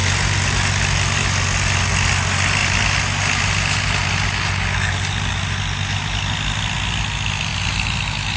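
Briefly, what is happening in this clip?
Vintage Allis-Chalmers tractor engines (a D14 and a CA) running steadily as they work a plowed field, the D14 pulling field drags and the CA a rear blade.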